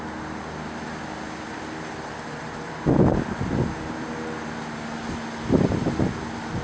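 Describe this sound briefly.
Red-bellied woodpecker excavating a nest cavity in a dead tree trunk: irregular bursts of rapid pecking and chiselling into the wood.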